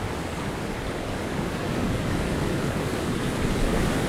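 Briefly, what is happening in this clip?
Surf washing onto a sandy beach.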